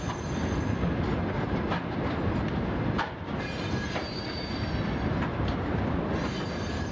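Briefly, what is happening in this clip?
Freight train of covered hopper wagons rolling past: a steady rumble and clatter of wheels over the rails.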